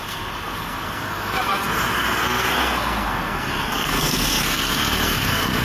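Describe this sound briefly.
Street traffic: vehicles pass by at intervals, swelling and fading over a steady low rumble, with indistinct voices.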